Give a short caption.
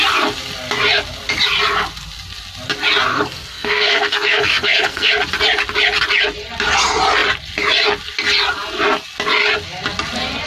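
A spatula scrapes and stirs mawa (khoya) frying in ghee in a kadhai, in quick repeated strokes.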